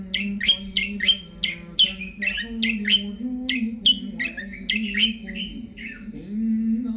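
Caged songbird (the bird sold in Morocco as 'wtwat') singing a fast run of sharp, downward-sliding notes, three or four a second, that starts about half a second in and stops near the end. A low, steady droning tone runs underneath.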